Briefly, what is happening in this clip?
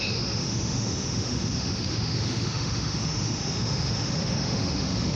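Steady low rumble of a motor vehicle engine running close by, with a steady high buzz on top and a few faint clicks.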